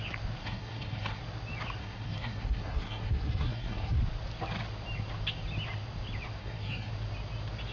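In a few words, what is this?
horse hooves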